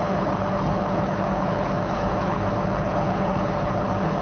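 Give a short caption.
Liebherr LRB 125 piling rig's diesel engine running steadily with a constant hum and a higher steady tone while its hydraulics move the leader mast.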